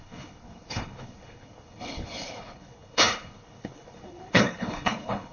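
Kitchen clatter: several sharp knocks and clinks of cookware and utensils, spaced out, the loudest about two and a half seconds in.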